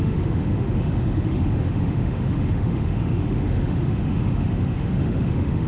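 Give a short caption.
Steady low rumble of engine and airflow noise inside the cabin of an Airbus A320neo airliner descending on approach.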